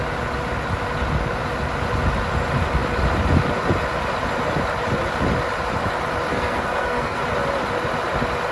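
Scania R144-530's 14-litre V8 diesel engine idling steadily.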